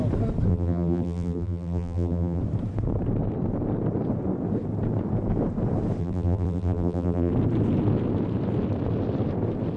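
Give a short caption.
Wind buffeting the microphone, a dense steady rush with a low hum underneath.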